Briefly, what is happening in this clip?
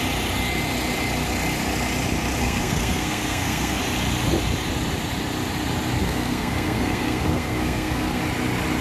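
Small portable generator engines running steadily.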